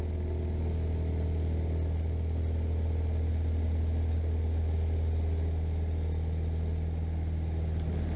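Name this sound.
aircraft engine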